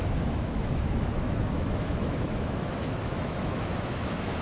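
Ocean surf breaking and washing onto a sandy beach, a steady rushing noise, with wind rumbling on the microphone.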